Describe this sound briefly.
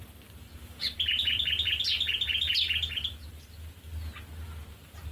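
Aviary songbirds calling.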